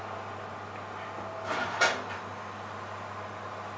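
Oven door being opened: a short rasp, then a sharp clack about two seconds in, over a steady low hum.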